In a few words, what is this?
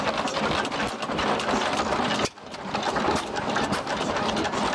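stationary engine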